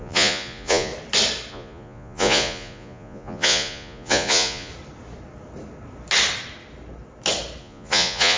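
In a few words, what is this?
hand tool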